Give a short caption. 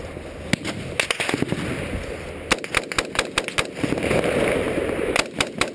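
Small-arms gunfire in a firefight: repeated short, rapid bursts of shots, with single shots between, throughout.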